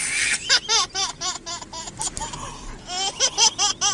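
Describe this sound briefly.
A toddler laughing.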